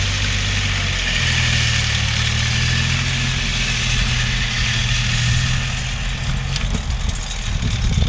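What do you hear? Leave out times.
Old farm tractor engine running steadily while pulling a tillage implement.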